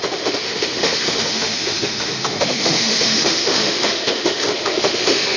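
Old wooden passenger carriage of the Sóller railway in motion, heard from on board: steady running noise of the wheels on the rails with frequent irregular clicks and rattles.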